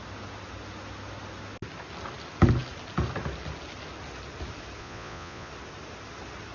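Small plastic packet crinkling as it is torn and squeezed out over a basin of grain, with one sharp loud rustle about two and a half seconds in and a few smaller ones just after, over a steady hiss.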